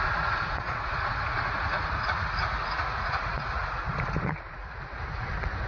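Steady blizzard noise: wind and blowing snow hissing on the phone's microphone. There are a few small clicks and one sharp knock about four and a half seconds in, after which the noise is a little quieter.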